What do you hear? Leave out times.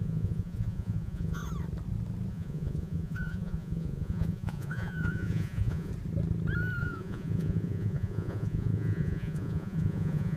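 Mother cat purring steadily as she nurses her two-day-old kittens.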